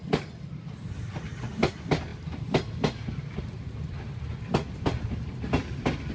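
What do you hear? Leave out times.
Kintetsu electric commuter train passing close by.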